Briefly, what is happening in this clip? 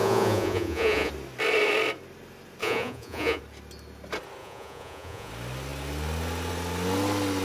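Jeep Wrangler JK engine revving in repeated blips.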